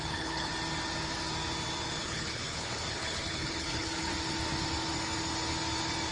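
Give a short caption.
Heavy diesel engine of a National Crane boom truck running steadily at idle while set up for a lift, with a few scattered knocks and clunks.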